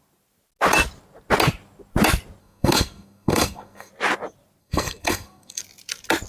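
A katari, a curved billhook blade, chopping into a dry fallen tree branch: about ten sharp, separate chops at roughly two-thirds of a second apart, with a few weaker blows and two quick strikes near the end.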